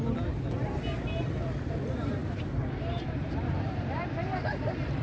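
Open-air market ambience: scattered voices of people talking around the stalls over a steady low drone.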